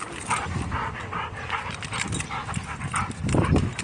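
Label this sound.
dog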